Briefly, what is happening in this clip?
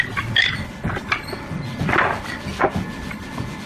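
Hand work on wood: pieces of hardwood rubbing and scraping against each other, broken by a handful of sharp knocks.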